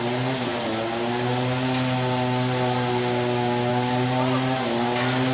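An engine running steadily at a nearly constant pitch, with a few faint clicks.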